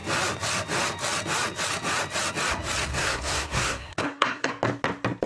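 Hand saw cutting through a pine board, back-and-forth strokes about four a second, turning shorter and less even in the last second or so.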